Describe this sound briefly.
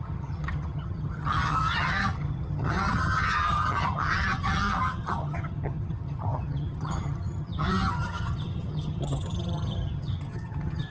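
Domestic goose honking in repeated bouts of several calls each, with short pauses between the bouts.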